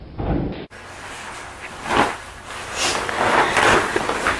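Interior door being handled: two short knocks about a second and a half apart, the second louder.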